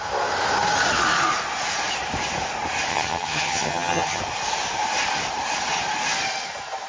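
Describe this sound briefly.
Amtrak passenger train of stainless-steel Amfleet coaches passing close by at high speed on an electrified line.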